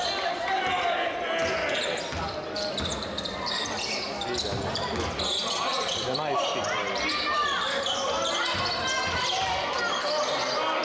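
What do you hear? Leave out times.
Basketball game sounds in a gymnasium: the ball bouncing on the wooden floor with scattered sharp knocks, under a constant murmur of voices from players and spectators echoing around the hall.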